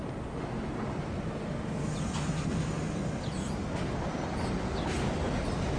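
R62A subway train pulling out of the station and moving off: a steady low rumble of wheels and running gear, with sharp wheel clicks on the track starting about two seconds in and coming more often.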